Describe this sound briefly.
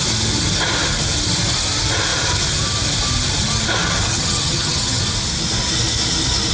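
Steam locomotive Roger E. Broggie standing and hissing steadily.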